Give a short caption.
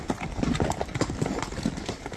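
Horses' hooves clopping at a walk on a stony dirt trail, an irregular run of hoof falls from several horses in a line.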